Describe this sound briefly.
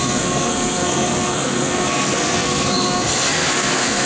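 Keihan 8000 series electric train standing at the platform, its onboard equipment giving a steady hum made of several tones.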